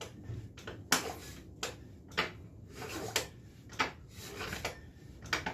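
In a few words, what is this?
metal clanks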